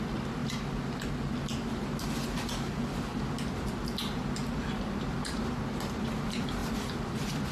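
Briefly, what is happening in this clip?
Close-miked mouth sounds of a woman chewing a mouthful of burrito: wet smacking and many small sharp clicks, scattered unevenly, over a steady low hum.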